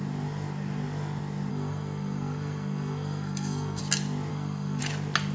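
A steady low hum throughout. A few light clicks of a spoon against a ceramic bowl come in the second half.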